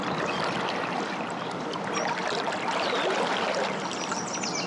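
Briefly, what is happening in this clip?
River water running over a riffle, a steady rush with small splashes and lapping.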